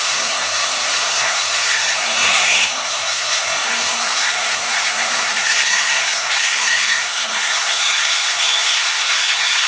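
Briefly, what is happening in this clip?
Bauer 10 amp variable-speed portable bandsaw running steadily and cutting through a thin-walled aluminum tube.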